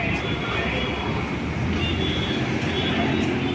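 Steady street noise: a constant rumble of road traffic with voices in the background.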